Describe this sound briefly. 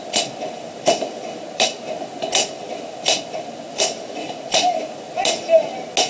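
A person's hands beating a slow, steady time.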